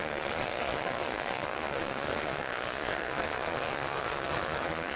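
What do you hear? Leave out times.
Many motocross bike engines racing at once, blending into a loud, steady buzz with engines revving up and down.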